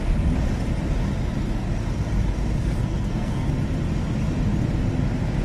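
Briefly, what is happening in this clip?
Car driving: a steady low rumble of road and engine noise.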